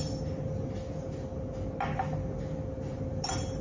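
Glass laboratory beaker clinking as it is handled and set down on the bench: four short sharp clinks, two of them close together about two seconds in, over a steady low hum.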